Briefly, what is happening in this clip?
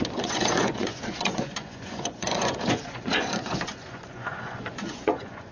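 Metal clicking and clinking in quick irregular runs as the idler pulley, its bracket and mounting bolt are worked into place on a riding mower's cutting deck.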